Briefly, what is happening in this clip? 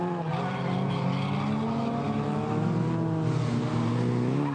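Several drift cars sliding through a corner together, engines revving up and down hard as the drivers work the throttle, with tyres squealing and skidding.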